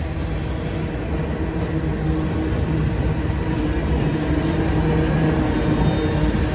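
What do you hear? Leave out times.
Mixed freight train rolling by.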